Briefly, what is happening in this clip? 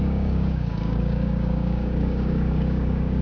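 Honda Ruckus scooter's small four-stroke single-cylinder engine running steadily under way, riding over a rough dirt track, with only slight changes in pitch.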